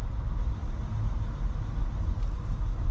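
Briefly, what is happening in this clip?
Steady low road and engine rumble of a Mercedes-Benz E-Class driving through city streets.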